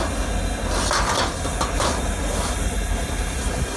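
100,000 BTU high-pressure propane wok burner running with a steady rushing noise and low rumble under a carbon steel wok of canola oil that is smoking close to its flash point. A few sharp metal clicks come about a second in and again near two seconds.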